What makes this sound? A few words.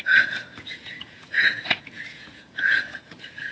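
breathing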